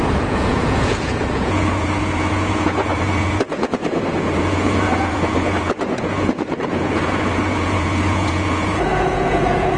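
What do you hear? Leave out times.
Fire engines running at a burning warehouse: a loud, steady noise.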